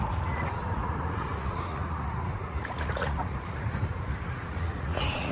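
Wind rumbling and buffeting on a phone's microphone, a steady low noise with no clear event standing out.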